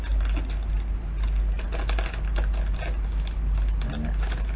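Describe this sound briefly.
A small plastic sachet of paper gift tags being opened and the tags handled.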